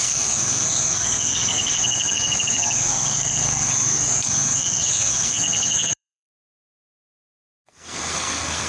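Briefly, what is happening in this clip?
Insects droning steadily in a high, even hum, with several short rapid chirping trills over it and a couple of faint clicks.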